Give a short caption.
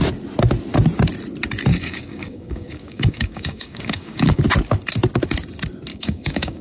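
Plastic ratchet straps of Faber S-Line snowshoe bindings being tightened by hand, giving runs of sharp clicks.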